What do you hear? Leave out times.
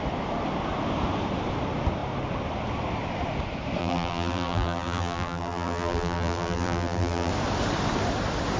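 Ocean surf breaking and washing up onto the sand.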